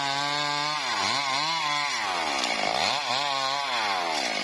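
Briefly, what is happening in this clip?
Stihl MS381 two-stroke chainsaw cutting through a large log at full throttle.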